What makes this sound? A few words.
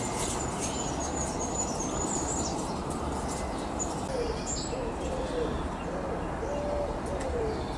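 pigeon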